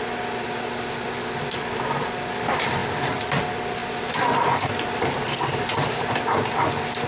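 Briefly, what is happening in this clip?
Light metallic clicking and jingling from a brass grandfather-clock movement being worked on by hand.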